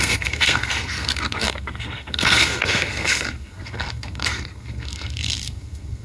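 Fingers handling and tugging monofilament fishing line: scratchy rustling and scraping with small clicks, loudest about two and a half seconds in with one sharp click, over a faint low hum.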